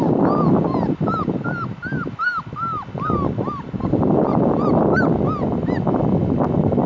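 A litter of young puppies whining and crying: a quick run of short whines that rise and fall, about three a second, then fewer, scattered whines later on. A steady rushing noise runs underneath.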